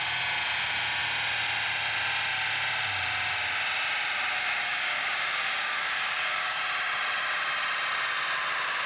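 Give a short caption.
2015 Polaris Slingshot's four-cylinder engine running on a chassis dyno: a loud, steady drone whose pitch drifts slowly lower.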